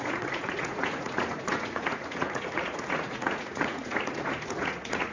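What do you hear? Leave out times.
A crowd applauding, many hands clapping at once.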